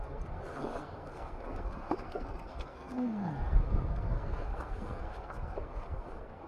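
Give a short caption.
Shallow river running over a gravel bed: a steady rush of water.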